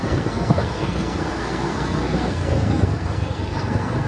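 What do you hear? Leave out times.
Riding along a village road on a motorcycle: steady engine and road noise.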